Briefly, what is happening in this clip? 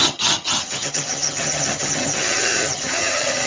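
Cordless drill boring a 35 mm concealed-hinge cup hole through an MDF cabinet door with a hinge cutter bit.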